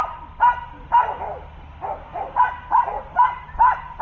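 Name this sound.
dog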